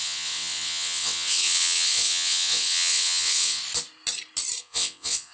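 Ground meat, garlic and onion sizzling in hot margarine in a pan, the sizzle growing louder about one and a half seconds in. From about three and a half seconds in, a spatula scrapes and knocks against the pan in about six quick stirring strokes.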